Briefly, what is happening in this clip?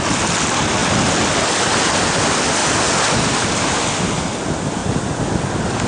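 Small, gentle ocean waves washing up and lapping at the water's edge.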